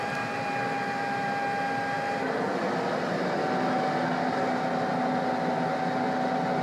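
Steady machine hum with a faint, constant whine whose pitch shifts slightly down about two seconds in.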